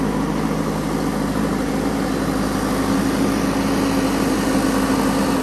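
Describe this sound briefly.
JCB 3DX backhoe loader's diesel engine running steadily, its note shifting in pitch a few times.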